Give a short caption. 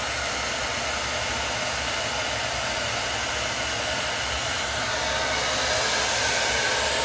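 Heat gun blowing hot air to shrink heat-shrink tubing over thermocouple wires.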